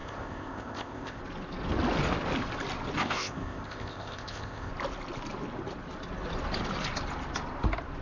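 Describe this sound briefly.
Sea water splashing and sloshing against the side of an offshore fishing boat as a big amberjack is handled alongside.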